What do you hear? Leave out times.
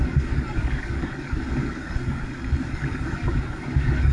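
Water rushing and splashing along the hull of a Farr 280 racing sailboat heeled under sail, with wind buffeting the microphone in uneven gusts. A few sharp knocks are heard.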